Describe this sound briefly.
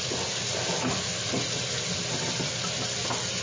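Shrimp sizzling steadily on a hot electric contact grill, with a few sharp knocks spread through.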